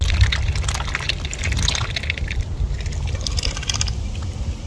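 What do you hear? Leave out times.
Mallard ducks dabbling, their bills working the wet mud and shallow water at the shoreline.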